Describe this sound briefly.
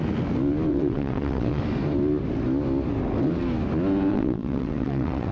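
Motocross bike engine heard from the rider's helmet camera, revving hard and easing off over and over.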